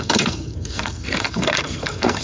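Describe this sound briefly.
Metal hand tools clinking and clattering as they are handled, in irregular knocks with several louder clanks spread through.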